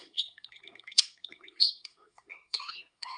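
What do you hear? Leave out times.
Budgerigar chattering: a continuous, irregular string of short high chirps and warbling squeaks.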